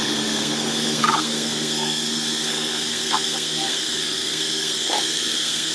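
Steady high drone of insects, with a few short faint squeaks from a baby long-tailed macaque being handled roughly by an adult. The clearest squeak comes about a second in, with smaller ones later.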